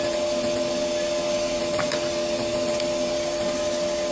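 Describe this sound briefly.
Steady machine hum with two held tones over a low noise bed, from bench equipment running in a small workshop.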